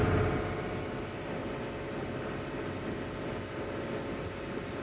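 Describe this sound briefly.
Charter boat's engine running steadily under way, with the wash of its wake.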